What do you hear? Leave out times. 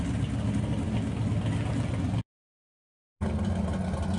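Car engines running at idle as they creep past.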